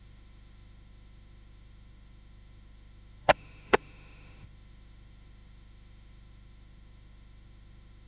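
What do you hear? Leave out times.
Aircraft radio and intercom audio.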